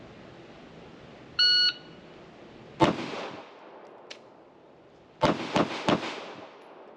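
A shot timer gives one short beep, then a Glock 19 9mm pistol fires one shot about a second and a half later, followed by three quick shots close together, each with a short echo.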